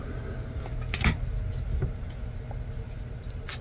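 Trading cards being handled and shuffled, card from front to back through a pack, giving two faint sharp clicks, one about a second in and a smaller one near the end.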